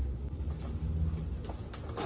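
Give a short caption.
Plastic cling wrap being pulled from its box and pressed around a cut cabbage half, with a few sharp crackles of the film. A low steady hum runs underneath.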